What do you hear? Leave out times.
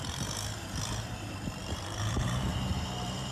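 Kubota M108S tractor's diesel engine running steadily under load as it works through deep mud ruts, with a few short knocks and clanks.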